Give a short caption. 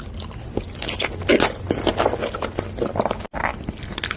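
Close-miked eating ASMR: a person biting and chewing sauce-coated enoki mushrooms, with wet, crunchy bites and many small sticky mouth clicks in an irregular stream.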